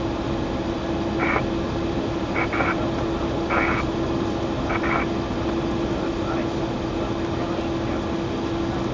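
Single-engine light airplane's engine and propeller droning steadily, heard inside the cockpit, with a few short, muffled voice-like bursts in the first half.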